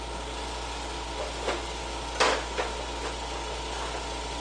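Window air conditioner running with a steady hum. A few brief knocks or taps come near the middle.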